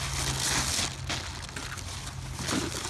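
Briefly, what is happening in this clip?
Plastic packaging crinkling and rustling as a bag and plastic wrap are handled and pulled about, in stretches broken by two short pauses.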